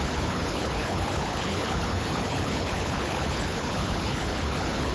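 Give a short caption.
Steady rush of water pumped up the slope of an indoor sheet-wave surf machine, a loud, even roar with no breaks.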